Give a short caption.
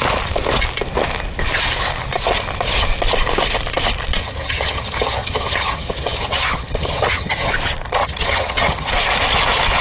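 A metal spoon stirring and scraping piñon nuts in a metal skillet, with many irregular clicks and rattles as the nuts are turned.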